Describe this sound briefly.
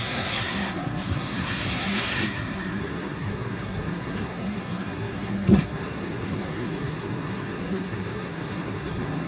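Sawmill machinery on a belt-driven block mill running with a steady hum.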